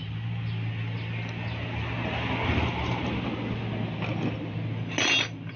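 A steady low mechanical hum, like an engine running nearby, with a single sharp metallic clink about four and a half seconds in.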